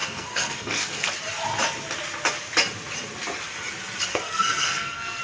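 Metal spatula scraping and knocking against a nonstick wok during stir-frying, with irregular clicks over a steady sizzle of food in hot oil. A few short, thin high tones sound in the background in the second half.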